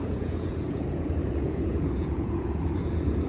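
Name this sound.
road traffic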